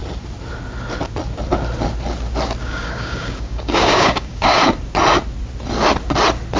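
Palette knife scraping oil paint onto stretched canvas: faint rasping strokes at first, then a run of about six louder, quick scrapes in the second half.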